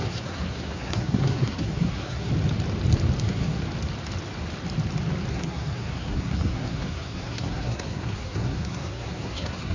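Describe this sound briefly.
Steady rain falling.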